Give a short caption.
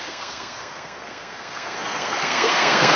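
Small waves breaking and washing up a sandy beach.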